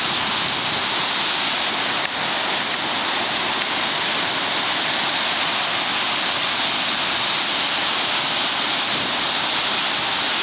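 Whitewater rapids churning over rock: a loud, steady rush of water.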